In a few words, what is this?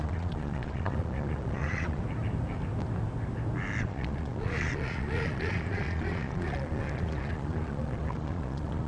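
duck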